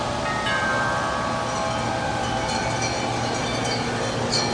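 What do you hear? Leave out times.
Metal tube wind chime ringing in strong gusty wind: several overlapping, sustained tones with light strikes between them, over a steady rush of wind.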